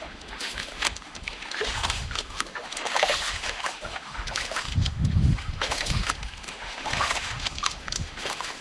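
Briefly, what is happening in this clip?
Canoe paddling: the paddle dipping and pulling through the water in repeated strokes, with water trickling and gurgling off the blade and along the hull.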